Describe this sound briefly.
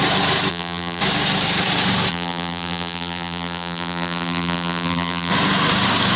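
Craftsman riding lawn mower running steadily with its blades engaged, chopping and mulching a thick layer of dry fallen leaves: a constant engine drone under a hissing shred of leaves.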